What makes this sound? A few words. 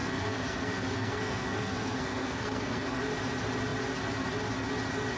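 CNC lathe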